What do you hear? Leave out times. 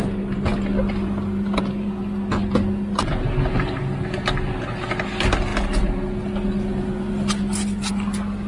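Motorboat engine running at a steady pitch under a heavy low rumble, with a scatter of sharp clicks and knocks from a plastic tackle box being handled.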